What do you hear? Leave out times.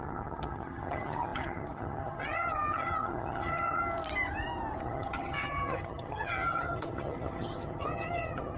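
Several hungry stray cats meowing over and over, begging for the wet food in the can.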